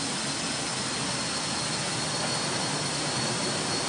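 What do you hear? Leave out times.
Electric winch of a Rhino roof-rack boat loader running steadily under load as it hauls an aluminium dinghy up onto the roof, a high whine over a hiss.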